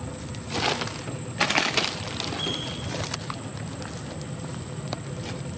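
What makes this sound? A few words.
rustling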